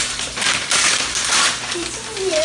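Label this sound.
wrapping paper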